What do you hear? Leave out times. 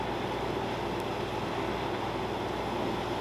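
Steady mechanical drone with a constant low hum and an even rushing noise over it, unchanging throughout.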